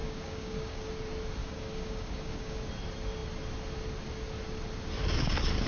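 A tuning fork ringing with a single steady pure tone that slowly fades out about four and a half seconds in. Near the end comes a short stretch of rustling and tapping as tarot cards are handled.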